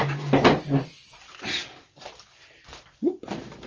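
A man's voice for about the first second, then handling noise from a Jing Gong G36-style airsoft rifle being swung up close to the microphone: two short rustles or knocks, one near the middle and one near the end.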